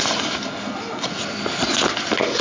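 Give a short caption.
Yellow plastic Kinder Surprise capsule being opened and handled.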